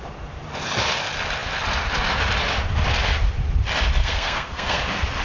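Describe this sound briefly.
Wind buffeting the microphone: a heavy, uneven low rumble.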